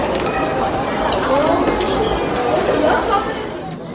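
Indistinct chatter of many voices, with a couple of short clicks about half a second in.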